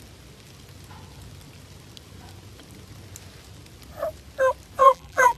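A series of turkey yelps: about five evenly spaced yelps, roughly two and a half a second, starting about three and a half seconds in and growing louder.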